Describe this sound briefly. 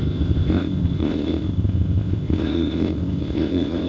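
Welsh Pit Bike 160's single-cylinder four-stroke engine, breathing through a bigger 28mm carburettor, running hard under a rider and revving up and down.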